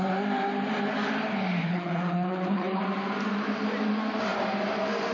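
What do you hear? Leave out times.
A competition car's engine revving hard and easing off again and again through a tight course of chicanes, its pitch climbing and dropping with each burst of throttle.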